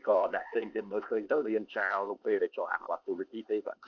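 Speech only: one voice talking steadily, as in a news report, with no other sound standing out.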